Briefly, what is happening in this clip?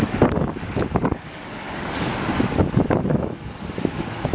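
Wind buffeting the microphone in uneven gusts, over outdoor street background noise.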